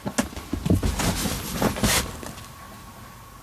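A cat scrambling inside a fabric pop-up cat tunnel: a few knocks and paw thumps, then rustling of the tunnel fabric, loudest about one and a half seconds in and dying away soon after.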